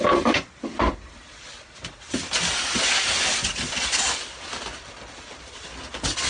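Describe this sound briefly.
Handling noise as a large foam shipping box is shifted across a table.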